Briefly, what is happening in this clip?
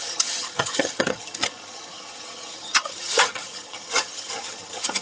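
Pliers clicking and knocking against a metal cable clip and fittings under a kei truck's chassis as a cable is loosened: a string of sharp, irregular clicks and taps.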